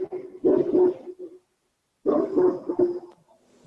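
A dog barking three times: once at the start, again about a second in, and once more around two and a half seconds in.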